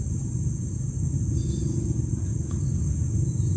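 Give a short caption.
A steady, high-pitched drone of insects, over a low rumble.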